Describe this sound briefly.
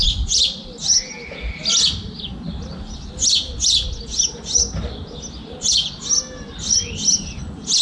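Sparrows chirping: a rapid, near-continuous run of short high chirps, with a few brief pauses.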